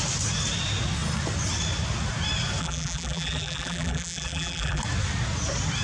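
Short, high chirping animal calls repeating several times a second over a steady low rumble, with a few sharp clicks just after the start and again around three and a half and four and a half seconds in.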